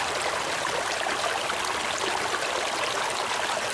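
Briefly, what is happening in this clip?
Shallow rocky stream rushing and splashing over boulders: a steady, even rush of water with no change in level.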